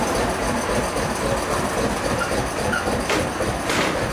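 Narrow-gauge train running along the track: a steady rumble, with a couple of sharp wheel-on-rail clicks near the end.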